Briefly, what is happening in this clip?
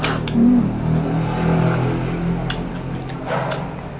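Eating noises of noodles taken with chopsticks.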